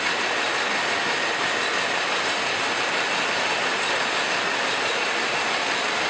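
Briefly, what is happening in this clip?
Continuous-motion form-fill-seal packaging machine for microwave popcorn pouches, running at about 350 pouches a minute: a steady, even mechanical noise without let-up.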